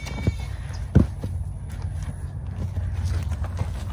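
A young Clydesdale foal's hooves thudding on sandy ground as it trots around, with one louder thump about a second in.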